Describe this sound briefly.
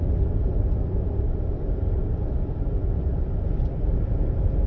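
A car driving along a paved road: a steady low rumble of engine and tyre noise.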